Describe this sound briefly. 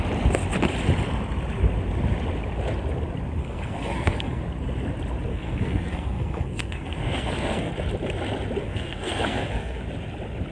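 Wind buffeting the phone's microphone over small river waves lapping against a stone embankment, with a stronger gust late on.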